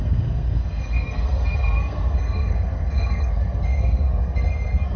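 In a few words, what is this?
locomotive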